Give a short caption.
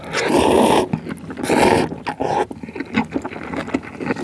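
Close-miked eating sounds: a person slurping instant cup noodles in loud sucking pulls.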